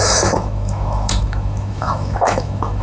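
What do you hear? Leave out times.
Close-miked chewing and mouth sounds of a person eating oha soup with fish by hand: irregular wet smacks and sharp clicks.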